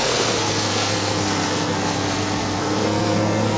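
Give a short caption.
Motorboat engines running on open water, with wind and splashing wash.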